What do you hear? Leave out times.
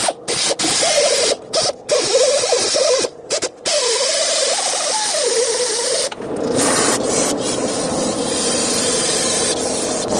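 Wire wheel on a right-angle air tool scrubbing rust and corrosion off a steel steering knuckle's wheel-bearing bore.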